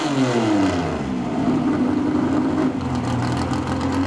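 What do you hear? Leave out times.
Ford NASCAR V6 of a Pro Stock drag car idling steadily.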